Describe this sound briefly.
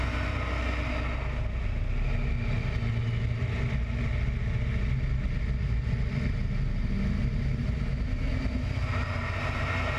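Open-cockpit biplane's radial engine running steadily in flight, with wind noise from the slipstream over the wing-mounted camera.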